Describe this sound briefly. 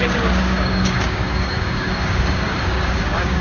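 A vehicle engine running steadily.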